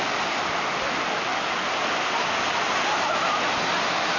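Steady hiss of surf washing over a sandy beach.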